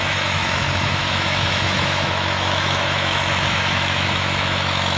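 Valtra A950 tractor engine running steadily under load as it pulls a 14-disc intermediate disc harrow through the soil.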